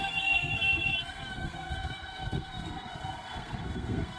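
Train running on the track: a rough, steady low rumble. A high steady tone sounds over it and fades out after about two seconds.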